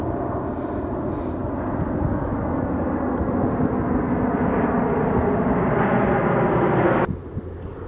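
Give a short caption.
C-130 Hercules turboprop transport passing low overhead, its four propeller engines droning with a strong low hum.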